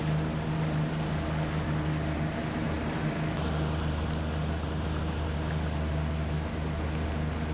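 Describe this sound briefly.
Outboard motor of a small open passenger boat running at a steady cruising speed, a constant low drone, with water rushing past the hull and churning in the wake.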